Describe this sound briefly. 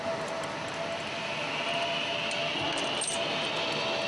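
Light metallic clinks of a lifting tool being bolted onto a large marine diesel's piston crown.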